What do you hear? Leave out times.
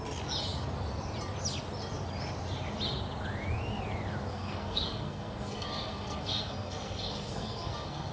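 Outdoor ambience of birds calling in short, scattered chirps and whistles over a steady low rumble and faint hum.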